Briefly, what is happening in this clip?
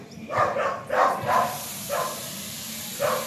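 A dog barking, about eight short barks at irregular intervals, some in quick pairs.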